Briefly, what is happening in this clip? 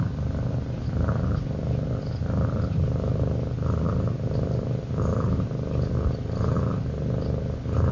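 Domestic cat purring steadily, a faint low rumble.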